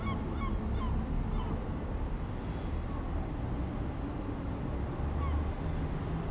open window at night, Hotel Baranca, Porto, Portugal - open window at night Hotel Baranca
Oporto, Portugal, 24 July